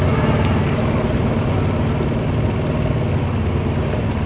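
Small boat's motor running steadily under way, a low even drone.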